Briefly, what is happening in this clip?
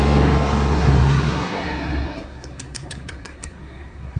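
A vehicle passing on a nearby road.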